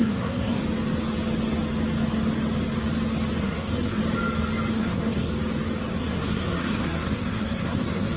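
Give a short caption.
Steady background: a low, even hum and a steady high-pitched whine.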